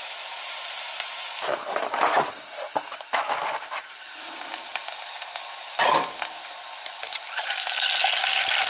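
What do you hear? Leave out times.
Bacon and an egg frying in a pan, a steady sizzle that swells and drops several times, with a few knocks of a utensil against the pan.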